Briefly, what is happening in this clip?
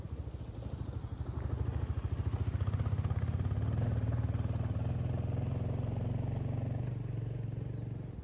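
Royal Enfield Classic 350's single-cylinder engine.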